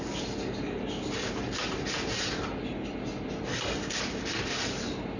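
Kitchen knife slicing through a raw potato and tapping the cutting board: short sharp cuts, a few about one and a half seconds in and a quicker run of four or so past the middle, cutting the potato into french-fry strips.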